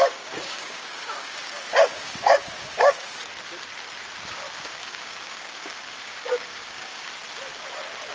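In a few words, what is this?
dog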